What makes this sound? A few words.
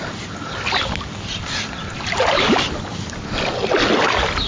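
kayak paddle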